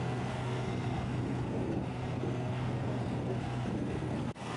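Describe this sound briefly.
Heavy diesel engines of a hydraulic excavator and a tipper truck running steadily.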